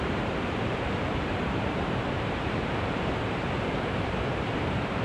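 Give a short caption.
Waterfall rushing: a steady, unbroken wash of falling water.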